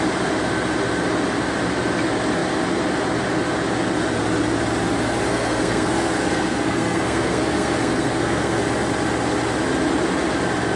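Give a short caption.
Colmar T2400 road-rail excavator's diesel engine running steadily while its hydraulics move the boom and attachment. A faint whine comes and goes over the engine.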